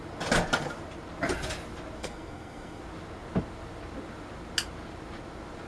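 A few brief knocks and clicks of something being handled and set down: a small cluster in the first two seconds, then single clicks spaced out over the rest, against quiet room hiss.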